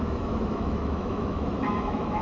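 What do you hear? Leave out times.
JR East E721-series electric train starting to pull away from the platform.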